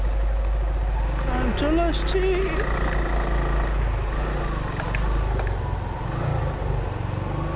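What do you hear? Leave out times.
Suzuki Gixxer SF single-cylinder motorcycle riding at low speed through traffic, with steady wind and road rush on the rider's camera microphone.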